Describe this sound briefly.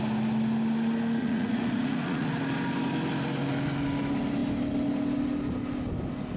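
Outboard motor of a Sea Fox 256 center-console boat running under throttle.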